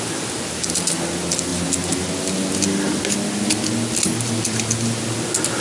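Light, scattered clicks and taps of small plastic contact-block parts and springs being handled and snapped together by hand, with one sharper click about four seconds in.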